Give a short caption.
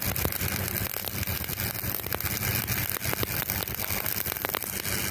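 Electric arc welding: the arc's steady crackling sizzle as a bead is laid on a steel boat shaft joint.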